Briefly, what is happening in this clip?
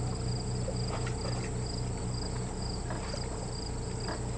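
Insects chirping steadily outdoors: a high chirp pulsing evenly over a continuous higher whine. Underneath is a low steady hum and a few scattered faint ticks.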